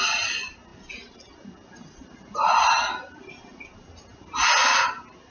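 A woman's forceful exhales, three short breaths about two seconds apart, one with each side-to-side twist of a Russian twist.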